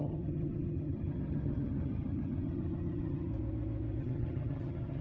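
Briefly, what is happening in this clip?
Car engine and exhaust running loud and steady.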